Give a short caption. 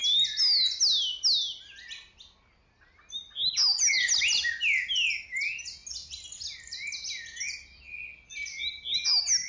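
Several wild songbirds of different species singing together in rapid, overlapping chirps and warbles.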